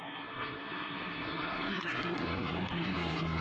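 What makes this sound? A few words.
vehicle engine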